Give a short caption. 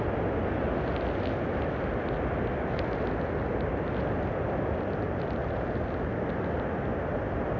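Heavy storm surf breaking against sea cliffs, a steady roar, with storm wind buffeting the microphone.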